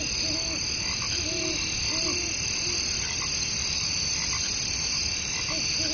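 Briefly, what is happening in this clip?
Frogs croaking in short runs of a few calls, with long gaps between runs, over a steady high-pitched chorus of crickets.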